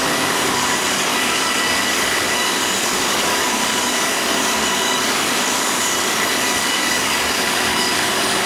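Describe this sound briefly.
Sandingmaster wide belt sanding machine running.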